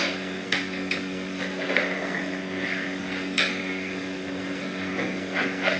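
A few scattered knocks and clicks of things being handled, with a short rustle right at the start and the sharpest click nearly three and a half seconds in, over a steady low hum.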